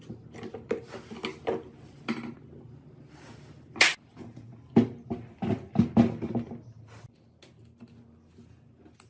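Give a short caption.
Screwdriver and plastic air-filter parts of an old Stihl chainsaw being worked on a wooden bench.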